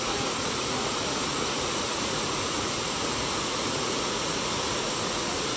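River water flowing steadily, an even rushing sound.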